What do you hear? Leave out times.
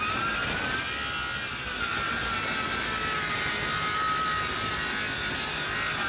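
Dongcheng DCMY185 cordless 7-inch circular saw ripping lengthwise through a thick board of hard, heavy wood. The blade's whine wavers in pitch as the motor works under load.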